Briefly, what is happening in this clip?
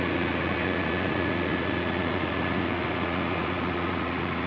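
Cat 160M motor grader's diesel engine running steadily with a low hum, heard close from the machine.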